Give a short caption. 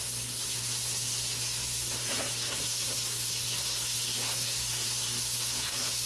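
Food deep-frying in hot extra virgin olive oil: a steady sizzle, with a few faint clicks now and then.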